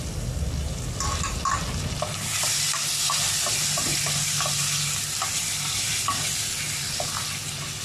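Wooden spatula stirring potato and tomato chunks with onions and spices frying in oil in a stainless steel kadai. A faint sizzle, with a scatter of light scrapes and taps of the spatula against the pan.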